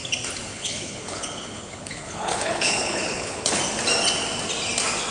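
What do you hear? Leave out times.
Badminton rackets striking the shuttlecock in doubles rallies, sharp hits at irregular intervals, with players' voices around them in a large hall.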